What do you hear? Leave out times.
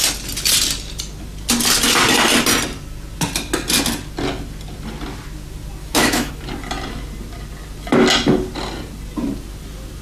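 China plates and cutlery clinking as a table is set by hand.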